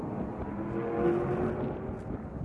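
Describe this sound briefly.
Mosler supercar's 427-cubic-inch LSX V8 running as the car creeps forward at low speed, its engine note rising and falling.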